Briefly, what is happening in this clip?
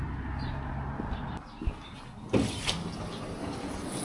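Van engine and road rumble heard from inside the cab.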